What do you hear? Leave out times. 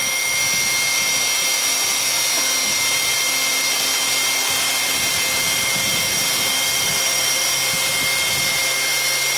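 Electric chainsaw mill with a 3/8-inch ripping chain running under automatic feed, ripping steadily along an oak log. A steady, high-pitched whine sits over the chain's cutting noise throughout.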